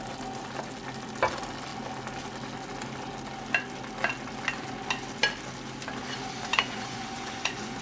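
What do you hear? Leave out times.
Shredded chicken and tomato-chipotle sauce sizzling in a glazed clay cazuela on a gas burner while a wooden spoon stirs it, with scattered sharp knocks of the spoon against the clay pot over a steady low hum.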